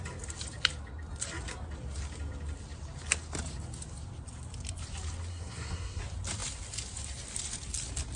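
Fava bean plants rustling, with scattered crisp snaps as pods are picked off the stems by hand, more of them in the second half. A steady low rumble runs underneath.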